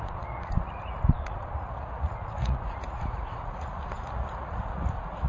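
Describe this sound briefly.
Irregular low thumps and rumble over a steady outdoor noise haze.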